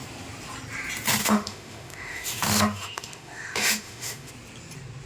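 Steel cleaver chopping a red onion on a wooden board: three loud chops roughly a second apart, with a few lighter taps between.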